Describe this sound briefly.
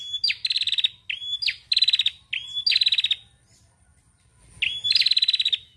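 A female tailorbird calling.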